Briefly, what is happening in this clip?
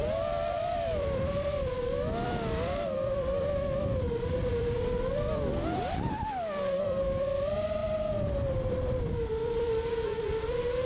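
Brushless electric motors and propellers of a 250-size FPV racing quadcopter, heard from its onboard camera: a steady high whine that keeps rising and falling with the throttle.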